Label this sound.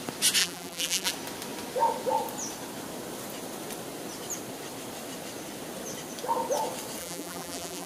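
animal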